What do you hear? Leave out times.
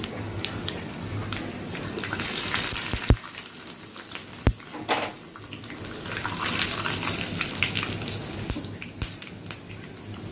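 A spice tempering sizzling in hot oil in a small pan, with dried red chillies, cumin and mustard seeds among the dal, crackling with many sharp pops.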